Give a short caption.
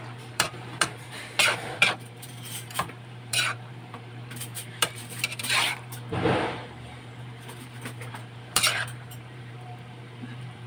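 A spatula stirring and tossing water spinach and fried tofu in a pan, with irregular clicks and scrapes against the pan in quick flurries and a light sizzle of the frying food. A steady low hum runs underneath.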